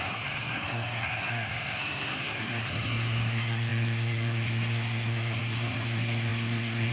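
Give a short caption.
Single-drum road roller's diesel engine running steadily as the machine crawls over the road bed, with a steady low hum that swells and fades slightly.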